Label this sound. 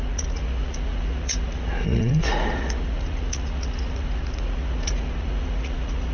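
plastic parts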